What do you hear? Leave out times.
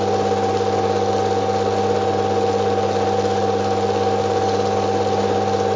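Film projector running: a steady mechanical hum and whir with several fixed tones over a hiss, unchanging throughout.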